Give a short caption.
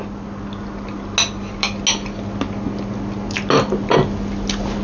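A metal fork clinking against a plate.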